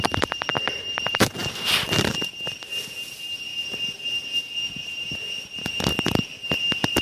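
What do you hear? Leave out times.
A steady high-pitched insect drone, one unbroken tone throughout.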